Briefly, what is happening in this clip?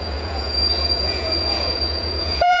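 Class 64 "GM" diesel-electric locomotive rumbling low and steadily as it draws to a stop.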